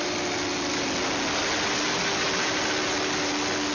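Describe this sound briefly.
Seven-inch FPV quadcopter's Racerstar BR2507S brushless motors and HQ 7x4x3 three-blade props heard from the onboard camera: a loud whine of several close tones that dips and wavers with throttle.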